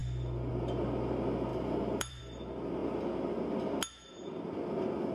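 Hammer blows on a chisel held on a red-hot forged steel leaf on an anvil, cutting the leaf's veins. There are three sharp metallic strikes about two seconds apart, each with a brief ring, and a fourth right at the end.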